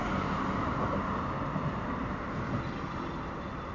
Williamsburg Bridge Path, New York, NY, USA - Williamsburg Bridge Path
Recorded at the Williamsburg Bridge Path.
Zoom H6
9 August